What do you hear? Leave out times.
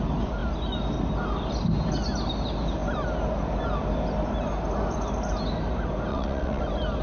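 A helicopter flying overhead.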